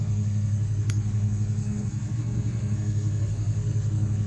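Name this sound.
nail clipper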